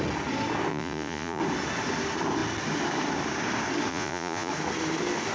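Steady rush of the Bellagio fountain's water jets shooting up and the spray pouring back down onto the lake.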